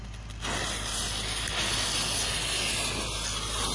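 Smoke-ball fuses hissing as they burn, starting about half a second in once lit, with a single sharp click about a second later.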